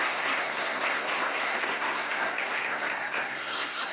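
Audience applauding, many hands clapping steadily. A voice rises over the clapping near the end.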